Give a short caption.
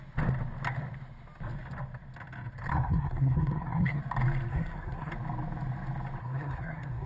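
Sailing catamaran under way, heard from a mast-mounted camera: steady rushing of wind and water, with scattered knocks and rattles from the rig.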